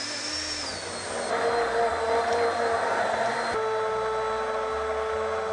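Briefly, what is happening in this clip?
Professional immersion (stick) blender running in a bowl of chocolate pastry cream, blending it smooth. A short first burst with a falling whine.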